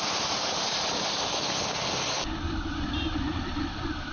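Steady hiss of wind, rain and tyres on a wet road from a moving motorcycle, which cuts off suddenly about halfway through to a motorcycle engine running low and steady as it rides.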